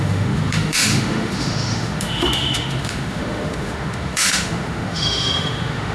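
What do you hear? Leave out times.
Sharp snaps and cracks as pieces of a spiral seashell's wall are broken off with small cutting pliers, several single snaps at irregular intervals with pauses between.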